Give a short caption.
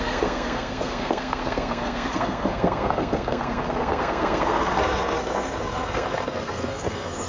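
Diesel engine of a Mercedes-Benz Arocs tipper truck working under load as the truck drives over gravel and uneven off-road ground, heard across several shots that cut abruptly.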